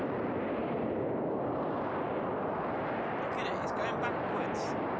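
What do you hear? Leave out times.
Loud, steady jet noise of a hovering Harrier's Rolls-Royce Pegasus vectored-thrust engine, swelling and easing slightly.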